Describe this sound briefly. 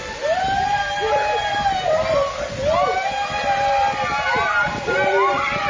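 Waterfall water rushing and splashing down a rock face, steady throughout.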